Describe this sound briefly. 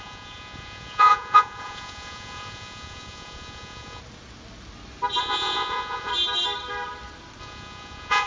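Car horns honking as a line of cars drives slowly past.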